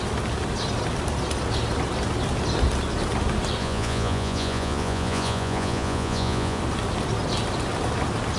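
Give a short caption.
Steady low hiss and rumble of background ambience.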